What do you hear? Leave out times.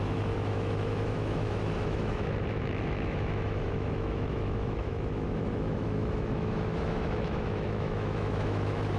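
Clone single-cylinder four-stroke racing kart engine running hard at high revs, a loud steady drone whose pitch wavers only slightly through the turns.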